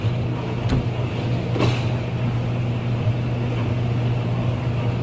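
Commercial washers and dryers running: a steady low machine hum under an even hiss, with light clicks about one and two seconds in.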